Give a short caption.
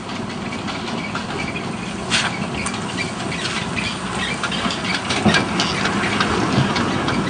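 Derby Corporation double-decker trolleybus approaching and passing close by: the quiet running of the electric vehicle and its tyres, growing louder.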